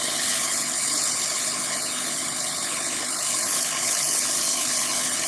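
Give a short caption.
Hot air rework station blower running with a steady hiss, heating liquid resin flux on a motherboard to reflow dry solder joints.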